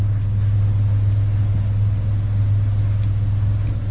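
A steady low hum at one pitch, with a faint click about three seconds in.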